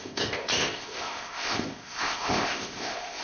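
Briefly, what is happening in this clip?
A laptop's shipping package being handled and opened by hand: irregular scraping and rustling.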